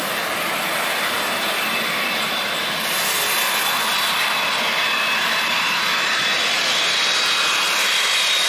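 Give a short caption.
Twin-engine wide-body jet airliner on a low landing approach, its engines loud and rushing with a high whine as it comes in overhead.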